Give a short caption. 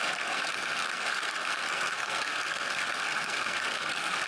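Audience applauding steadily: a dense, even clapping from a full hall.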